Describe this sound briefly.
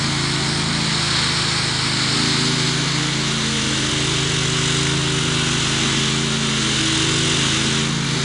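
Small gasoline engine of a walk-behind power trowel running steadily while its float pan smooths fresh concrete.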